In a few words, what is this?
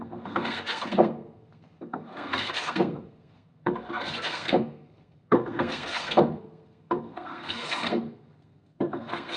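hand plane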